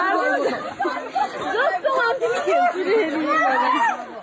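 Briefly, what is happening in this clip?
A group of voices talking and calling out over one another, loud and overlapping.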